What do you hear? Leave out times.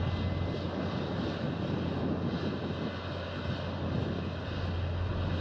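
Fendt 936 Vario tractor's six-cylinder diesel engine running steadily with a deep drone, working under the load of a nine-furrow plough in the ground.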